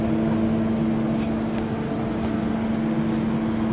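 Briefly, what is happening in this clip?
Steady hum of a powered-up 1985 Okuma MC-4VA CNC vertical machining centre, holding several even tones.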